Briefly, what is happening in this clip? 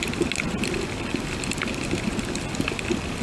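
Underwater reef ambience picked up by a submerged camera: a steady low hum with frequent sharp clicks and crackles scattered throughout.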